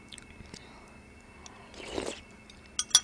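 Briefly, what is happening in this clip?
Metal spoon clinking against a ceramic soup bowl: a few light taps early on.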